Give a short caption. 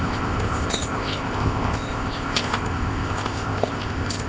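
An engine running steadily at a constant pitch, with a few short knocks and rustling sounds over it.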